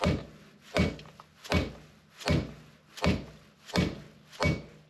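Hammer striking a bearing driver eight times at an even, unhurried pace, driving a new front wheel bearing of a Triumph Daytona 955i into its wheel hub until it is fully seated; each blow is a short, sharp knock.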